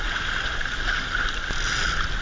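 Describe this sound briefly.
RS100 sailing dinghy under way: a steady hiss of water rushing past the hull, with uneven low rumbling from wind on the camera microphone.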